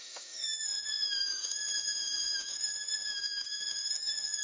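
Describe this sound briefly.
Dremel rotary tool with a fine cutting tip running at high speed, grinding into plastic as it cleans out the corners of cut-out grille openings.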